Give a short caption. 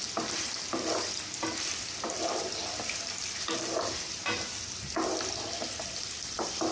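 Arbi ki badi (rolled colocasia-leaf pieces) sizzling in hot oil in a kadai, with a steady hiss.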